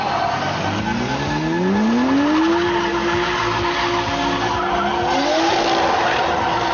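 A drift car's engine revving up over about two seconds and held at high revs while its tyres squeal through a long slide, with another rise in revs near the end.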